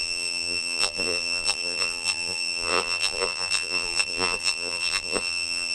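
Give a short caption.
Close-up eating sounds: chewing and tearing meat off grilled pork rib bones by hand, with many small wet clicks and a few brief noisy tears. A steady high-pitched insect drone runs underneath throughout.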